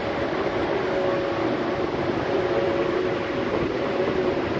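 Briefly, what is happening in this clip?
New Moscow metro train running.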